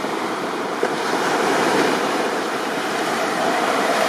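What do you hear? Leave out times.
Small waves breaking and washing up on a sandy beach.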